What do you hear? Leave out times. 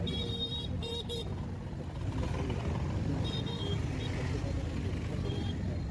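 Steady rumble of a motorcycle being ridden through dense town traffic, with short high-pitched vehicle horn beeps from the surrounding traffic sounding several times.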